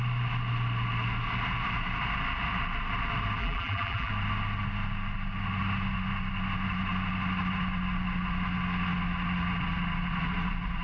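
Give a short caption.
Suzuki GSR600's inline-four engine heard from an onboard camera while riding at highway speed, under steady wind and road noise.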